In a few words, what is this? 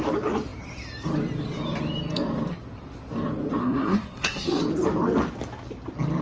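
dog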